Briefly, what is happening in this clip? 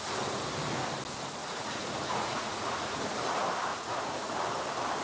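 High-pressure car wash lance spraying a car: a steady hiss of water jetting onto the bodywork, swelling and easing as the jet sweeps over the panels.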